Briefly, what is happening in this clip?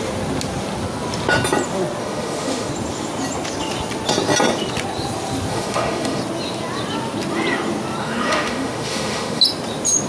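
Scattered short, high chirping and squeaking calls, some rising quickly in pitch, from small animals.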